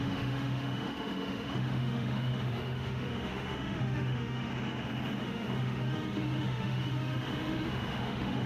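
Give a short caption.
Ship's diesel engines running below decks on a ferry: a loud, steady low drone and hum with a constant wash of machinery noise.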